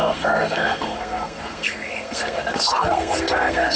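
Hushed whispered speech, breathy and without voiced tone.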